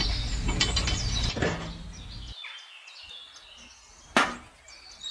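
Rustling and clattering of small toy pieces being handled and set down, with one sharp knock about four seconds in. Faint bird chirps sit in the background.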